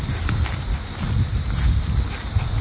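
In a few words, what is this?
footsteps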